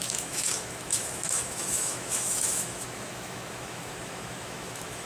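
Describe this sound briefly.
Box cutter blade slitting clear packing tape along the edge of a cardboard mailer box: short scratchy cuts and crackles of tape in irregular spurts, with a few sharp clicks and pauses between.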